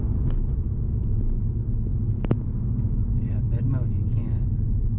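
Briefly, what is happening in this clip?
Mini Cooper S (F56) turbocharged four-cylinder engine with an aFe Power Magnum Force Stage-2 cold air intake, running while the car is driven in traffic in its mid drive mode.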